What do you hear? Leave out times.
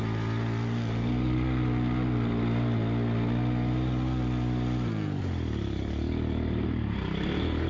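Motorcycle engine running steadily under load as the bike climbs a steep mountain road.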